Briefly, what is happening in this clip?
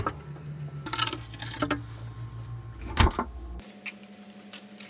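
Scattered knocks and clicks over a steady low hum.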